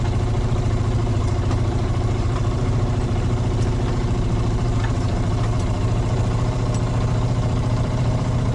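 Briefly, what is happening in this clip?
Four-wheel-drive off-road tow truck's engine running steadily at low speed while it pulls a disabled truck hanging from its boom hook.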